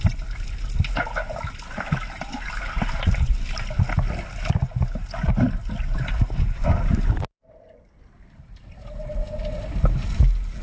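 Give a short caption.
Muffled underwater water noise picked up by a camera moving through the sea: a heavy, uneven low rumble of water rushing and sloshing around the camera housing.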